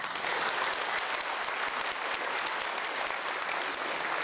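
Audience applauding: many hands clapping together, starting suddenly and holding steady.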